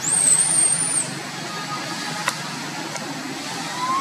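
Baby macaque giving a high-pitched squeal lasting about a second, over a steady low rumble of background noise. Near the end a shorter, lower, softer call follows.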